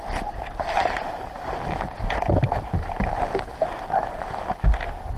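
Knocks, clicks and rubbing from a camera being grabbed and moved about on a fishing boat, with a sharp click at the very start, over a steady background of water and boat noise.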